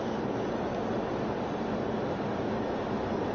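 Steady rushing noise of a Boeing 737 flight deck in flight on approach: airflow around the cockpit and air-conditioning, even and unbroken.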